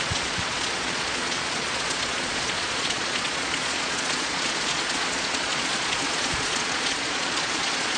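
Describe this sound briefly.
Heavy tropical rain falling steadily on garden foliage and surfaces. A bird gives a few falling whistled notes over it.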